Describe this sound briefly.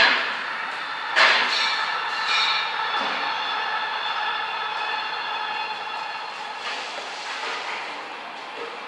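Dairy barn sounds: two sharp knocks early on.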